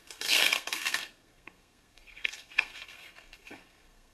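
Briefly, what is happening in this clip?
Wooden tool handle being sanded by hand with a sanding block.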